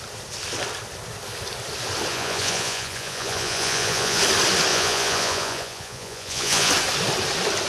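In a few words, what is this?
waves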